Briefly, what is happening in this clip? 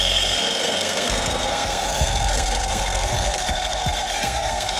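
A small motor-driven mechanism starts abruptly and runs continuously with a loud rapid rattle of clicks over a low hum.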